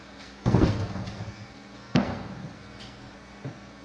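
Heavy wooden knocks and thuds as a board carrying a large clay sculpture is set down onto a banding wheel on a table. The first thud comes under a second in, a sharper knock follows about a second and a half later, and a faint knock comes near the end, over a steady low hum.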